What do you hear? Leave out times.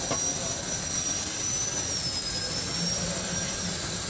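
Small electric quadcopter flying and hovering: its motors and propellers give a steady high whine whose pitch wavers up and down as the throttle changes.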